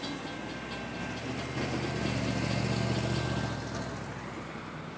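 An old Class C motorhome drives past close by over the crossing, its engine hum building to its loudest about halfway through and then fading. During the first second a railroad crossing bell rings quickly and evenly, then stops as the crossing clears.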